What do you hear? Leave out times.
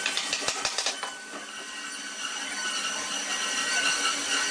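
Hand sawing into a pine board with a narrow saw blade, rough back-and-forth strokes over a steady hum.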